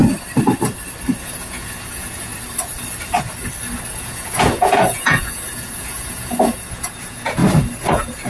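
Scattered light knocks and clicks of kitchen containers and cupboard items being handled, in short groups, the loudest about four and a half seconds in, as a spice is searched for.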